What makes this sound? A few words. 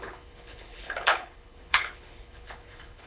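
engine parts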